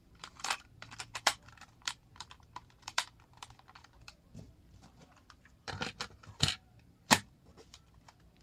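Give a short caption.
Hands reassembling a small plastic portable cassette player: a small screwdriver turning a screw, and the plastic case parts being handled and snapped together. The result is scattered sharp clicks and taps.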